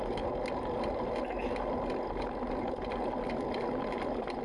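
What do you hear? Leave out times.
Mountain bike rolling fast down a dirt trail: a steady rush of wind on the camera microphone and tyre noise.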